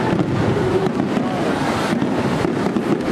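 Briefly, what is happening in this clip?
Aerial firework shells bursting in quick succession during a display finale: a dense, continuous barrage of bangs and crackling without pauses.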